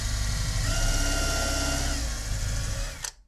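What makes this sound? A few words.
cordless drill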